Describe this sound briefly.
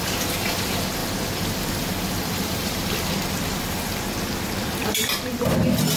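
Hot oil and masala sizzling steadily in a pan.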